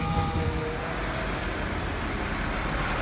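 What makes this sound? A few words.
tractor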